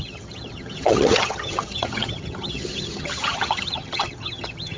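A small bird chirping in a quick, steady series, about four or five high chirps a second. A short, loud noise cuts across it about a second in, with fainter knocks a couple of seconds later.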